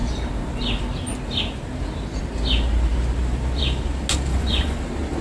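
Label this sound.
bird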